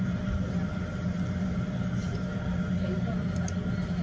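A steady low mechanical hum, with a few faint light clicks about three and a half seconds in.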